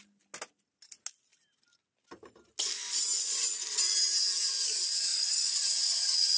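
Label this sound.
power tool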